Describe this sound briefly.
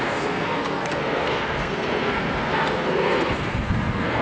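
Airliner jet engines on final approach, a steady rushing noise with a faint whine, from a Boeing 787 passing overhead as it descends to land.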